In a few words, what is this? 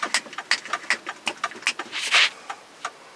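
ticking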